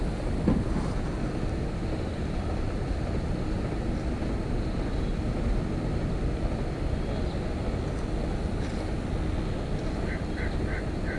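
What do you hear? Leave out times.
Steady low rumble of wind on the microphone mixed with distant pond paddle aerators splashing the water.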